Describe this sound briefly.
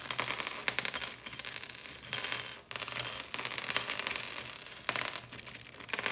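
Small plastic pieces of a magnetic 4x4 speed cube clicking and clattering rapidly as the cube is pulled apart by hand and the pieces are dropped onto a wooden table.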